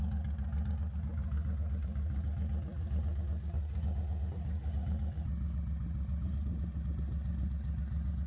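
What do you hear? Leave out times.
Victory Vegas V-twin motorcycle engine started on the button: a faint click.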